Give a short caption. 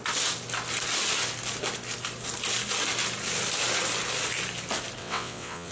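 Plastic wrapping and a cardboard box crinkling and rustling in irregular handling noises as an electric wine opener is unpacked.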